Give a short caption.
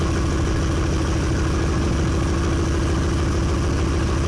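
Wright R-1820 Cyclone radial engines of a Boeing B-17 Flying Fortress running at idle just after start-up. The sound is loud and steady.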